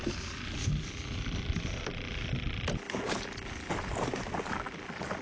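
Scattered knocks, clicks and rustles of a person moving about and handling fishing gear close to the microphone, over a steady low rumble.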